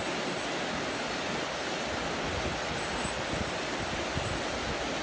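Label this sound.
rushing noise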